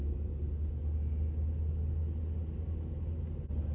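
Steady low rumble of a car driving on a winter road, heard from inside the cabin, with a brief dip in level near the end.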